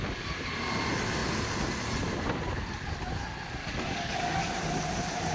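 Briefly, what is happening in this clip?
Go-karts racing, heard from on board: the kart's motor runs loud and steady, its pitch rising and falling again and again as it speeds up on the straights and slows for the corners, over the noise of the other karts around it.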